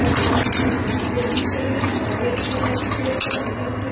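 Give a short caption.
Frying pan being shaken by its handle on a gas stove's burner grate, clinking and scraping against the metal. There is a run of sharp, irregular metallic clinks.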